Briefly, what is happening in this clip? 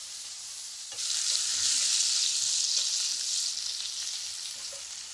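Pineapple chunks, tomato wedges and garlic sizzling in hot oil in a nonstick frying pan as they are lightly stir-fried with a spatula.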